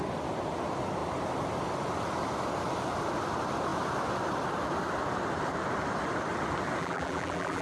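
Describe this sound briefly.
Ocean surf breaking and washing up the beach: a steady roar.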